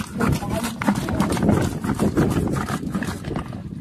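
Bamboo fish trap rattling and knocking irregularly against a metal basin as it is shaken out to empty the catch.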